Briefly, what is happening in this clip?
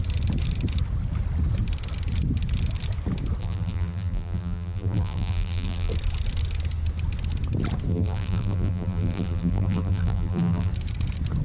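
Wind buffeting the microphone and water washing against a kayak hull at sea, with a steady low hum underneath and patches of hiss that come and go.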